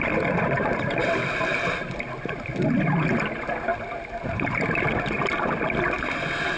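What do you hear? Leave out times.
Scuba diver's regulator breathing underwater.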